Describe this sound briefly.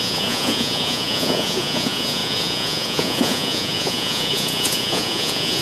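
Steady, high-pitched chorus of forest insects.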